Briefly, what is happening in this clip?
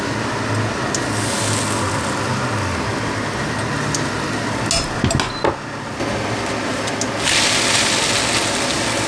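Thin pancakes frying in a stainless steel pan: a steady sizzle with several louder hissing surges, as when batter goes into the hot pan. Scattered clinks and knocks of the pan and a plastic spatula come through.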